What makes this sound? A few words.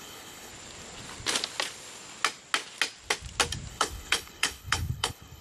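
tool on wood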